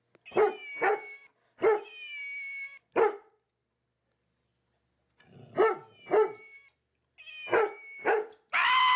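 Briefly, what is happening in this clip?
Dog play-barking at a plush toy: high whining yips and sharp barks in bursts with short pauses, ending in one longer, louder call.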